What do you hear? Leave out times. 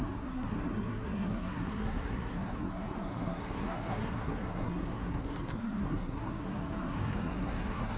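Street traffic.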